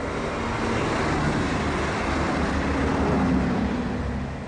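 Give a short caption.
A train passing by.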